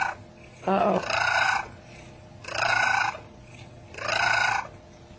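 A domestic cat meowing four times, each call short and about a second and a half apart.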